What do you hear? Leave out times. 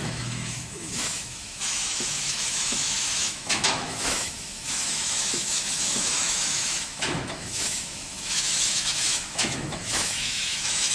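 Fiber laser cutting machine cutting sheet metal: the gas jet at the cutting head hisses in short, irregular bursts as it starts and stops each cut.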